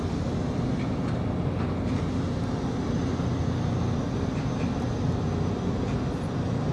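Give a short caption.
A boat's engine running steadily: a low, even drone.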